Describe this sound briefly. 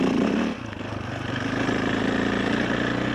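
KTM 525 single-cylinder four-stroke dirt bike engine running under a varying throttle as the bike rides over a rough, rocky trail, its engine speed rising and falling.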